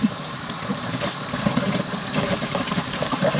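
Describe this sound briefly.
Tap water running into a plastic basin while hands rub and rinse a whole raw chicken, with small splashes and wet squelches over the steady flow.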